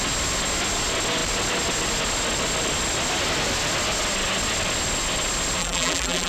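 Loud, steady static hiss, with a faint whine that wavers up and down in pitch.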